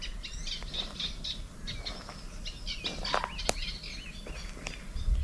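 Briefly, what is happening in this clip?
Several small songbirds singing and chirping at once in a busy, continuous chorus, with occasional low thumps underneath.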